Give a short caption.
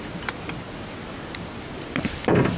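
Scattered small clicks and taps.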